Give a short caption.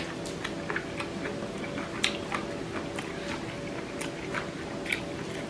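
A person chewing and biting crunchy seafood papaya salad, irregular moist crunches and clicks, a couple of them louder, over a faint steady hum.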